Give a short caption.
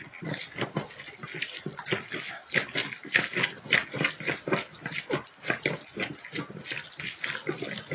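Orange halves twisted and pressed by hand on a stainless steel citrus reamer: a rapid, irregular run of wet squelching and squishing as the fruit is ground against the ridged cone.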